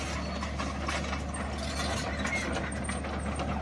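Caterpillar 312B crawler excavator travelling on its tracks: the diesel engine runs steadily under a dense, continuous clatter of steel track links.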